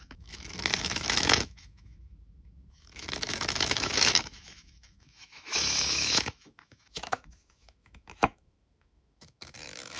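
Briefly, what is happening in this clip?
A new deck of Good Pals Chancers paper playing cards and its tuck box handled, with small clicks and several rustling bursts.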